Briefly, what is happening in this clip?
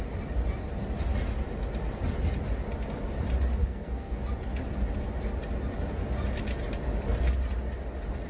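Steady low rumble inside the cab of a WDG-3A diesel locomotive under way: its 16-cylinder ALCO diesel engine and the wheels on the track.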